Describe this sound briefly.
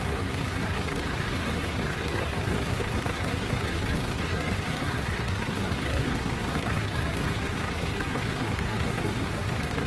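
Helicopter in flight: steady engine and rotor noise that does not change.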